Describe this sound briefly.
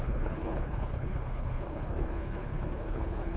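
Honda ADV160 scooter's single-cylinder engine pulling steadily under load as it starts a hill climb, a continuous drone mixed with heavy wind rumble on the rider's microphone.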